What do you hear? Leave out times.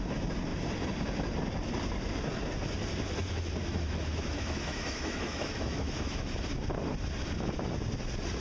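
A freight train's cars rolling past close by: a steady rumble and clatter of steel wheels on the rails, with faint wheel squeals now and then.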